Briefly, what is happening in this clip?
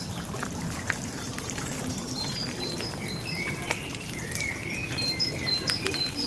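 Small birds singing, with repeated short high chirps and gliding whistled phrases, over a steady sound of running, trickling water.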